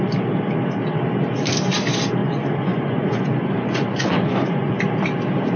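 Steady room noise with two short soft noises, one about one and a half seconds in and a shorter one a little past the middle, while a person chews a bite of food.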